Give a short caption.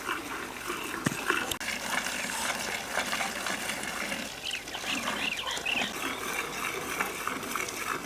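Farmyard livestock sounds from cattle and calves gathered around a cow being hand-milked, with short animal calls and small knocks scattered throughout.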